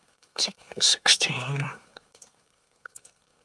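Mostly near silence, broken about half a second in by a brief muttered, half-whispered phrase from a voice. A few faint computer mouse clicks are scattered around it.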